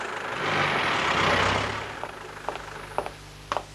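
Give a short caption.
A taxi's engine running amid street noise.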